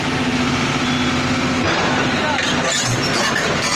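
Heavy diesel engine idling steadily, with people's voices and a single clank about two seconds in.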